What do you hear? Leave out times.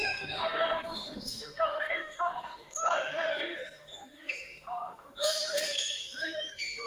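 Live basketball game sound in a gymnasium: the ball being dribbled on the hardwood court, with players' and bench voices calling out and echoing in the hall.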